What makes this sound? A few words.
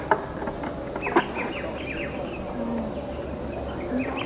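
animal calls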